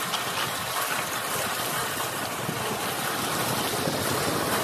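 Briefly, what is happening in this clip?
Steady rolling and rattling of a red steel-mesh utility wagon towed over cracked asphalt.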